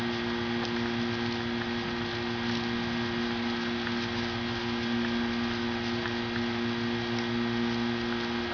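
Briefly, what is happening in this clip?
A steady machine hum, its lowest note coming and going.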